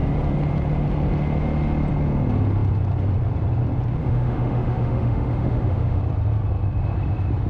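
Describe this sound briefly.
SYM ATV engine running while riding along a village road.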